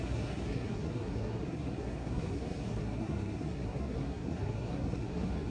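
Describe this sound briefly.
A steady, loud low rumble of machinery running.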